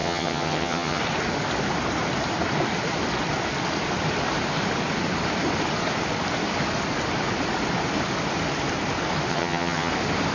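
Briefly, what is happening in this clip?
Shallow mountain stream running steadily over rocks and small cascades: a gentle flow rather than a big fall of water.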